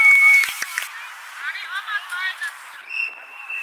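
Young children shouting and calling out to each other in high voices, loudest in the first second. Near the end comes one long, steady, high-pitched call.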